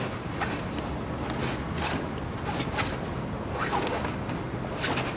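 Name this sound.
ratchet wrench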